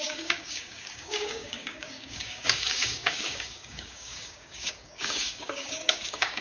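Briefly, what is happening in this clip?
A sheet of paper rustling and crinkling as hands fold it and press the creases down, in short scratchy strokes with small crackles between them.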